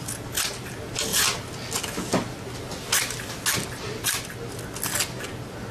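Scissors snipping through the thin black material of a floppy disk, cutting it into pieces: about eight separate sharp snips at uneven intervals.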